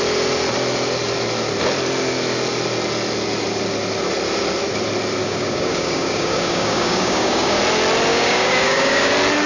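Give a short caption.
Onboard sound of a Suzuki SV650's 90° V-twin engine lapping a race track.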